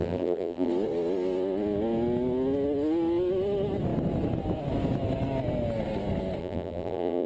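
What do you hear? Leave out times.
Kawasaki KX65 two-stroke single-cylinder engine heard from on the bike, revving hard under racing throttle. Its pitch climbs and falls away again and again as the rider accelerates, shifts and backs off.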